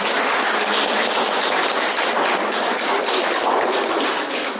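Audience applauding, a dense patter of many hands clapping that dies away at the end.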